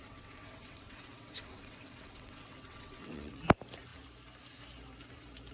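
Steak and broccoli cooking in sauce in a cast iron skillet, a steady low sizzling and bubbling as it is stirred with a spoon. A single sharp knock sounds just before three and a half seconds in.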